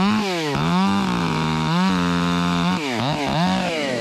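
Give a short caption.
Gas chainsaw boring into the trunk of a leaning dead maple with a dull chain.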